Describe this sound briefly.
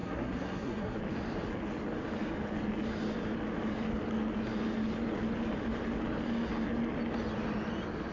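Riding noise from a Rockrider E-ST 900 electric mountain bike: a steady rush of wind and rolling noise.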